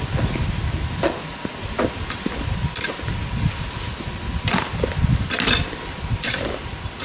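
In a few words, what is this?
chopping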